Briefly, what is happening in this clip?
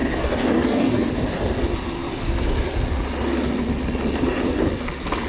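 Mountain bike riding fast down a dirt singletrack: steady tyre and wind rumble on the mic.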